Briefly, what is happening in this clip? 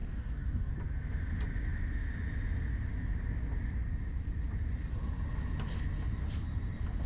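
Shinkansen bullet train running at speed, heard inside the passenger cabin.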